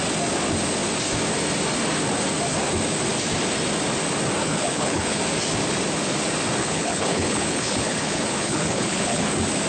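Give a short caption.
Industrial machinery running steadily.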